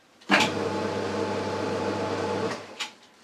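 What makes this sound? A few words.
lathe motor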